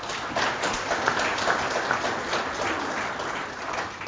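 Audience applauding: a dense patter of many hands clapping together, which starts abruptly after a few scattered claps and stops near the end.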